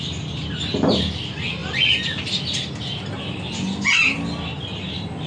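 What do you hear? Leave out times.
Dense, continuous chattering and twittering of many small cage birds, budgerigars among them, in a crowded aviary.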